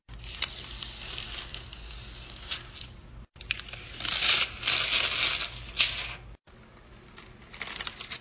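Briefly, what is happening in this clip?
Scratchy crinkling and rubbing over a diamond painting canvas and its plastic cover film, in several abruptly cut segments.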